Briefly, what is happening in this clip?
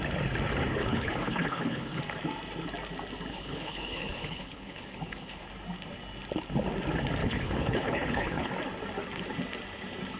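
Scuba diver's regulator breathing recorded underwater.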